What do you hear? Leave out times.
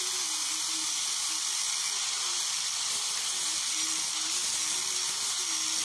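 Handheld electric angle grinder with a yellow disc running steadily at high speed with a continuous whine, used to dress the worn faces of Nissan TD27 rocker arms so the valve clearance can be set right.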